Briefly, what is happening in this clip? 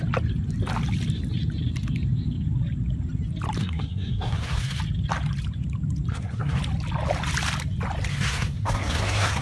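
Hands sloshing and splashing in shallow muddy water and working wet mud as it is packed around a bamboo fish trap.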